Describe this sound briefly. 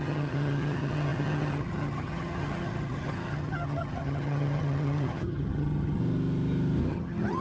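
700-horsepower drag car engine heard from inside the cabin, running steadily under way.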